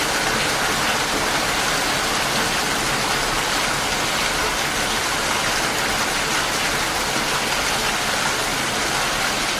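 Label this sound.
rain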